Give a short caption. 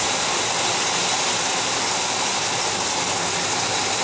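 Heavy downpour: rain falling in a steady, even hiss.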